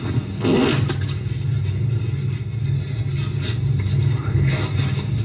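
A steady low rumble, with a brief louder scrape-like noise about half a second in.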